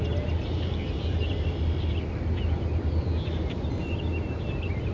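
Open-field ambience: a steady low rumble with faint, scattered high chirps and short whistled notes.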